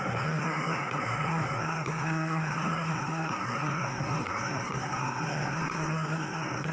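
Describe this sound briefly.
A steady low engine hum.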